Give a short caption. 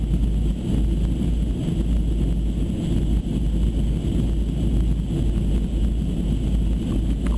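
Steady cabin noise inside a Boeing 737-200 Advanced in flight: its Pratt & Whitney JT8D turbofans and the airflow make a loud, even low rumble, with a fainter high hum above it.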